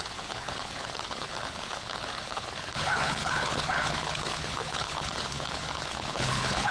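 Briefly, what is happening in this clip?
Heavy rain falling on floodwater.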